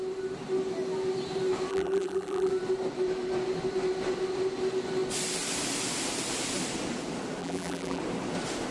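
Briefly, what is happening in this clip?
Tokyo Metro 13000 series subway train pulling into the platform and braking to a stop.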